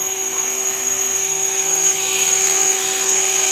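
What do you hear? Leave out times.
Align T-Rex 500 electric RC helicopter flying: steady rotor hum with a high motor and gear whine.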